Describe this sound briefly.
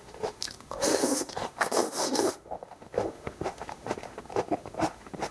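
Close-miked eating of thick jjajang noodles in black bean sauce.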